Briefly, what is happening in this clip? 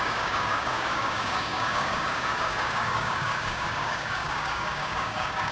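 Model railway train running along the track, a steady whirring rumble of wheels and motor heard close up from on board a moving carriage.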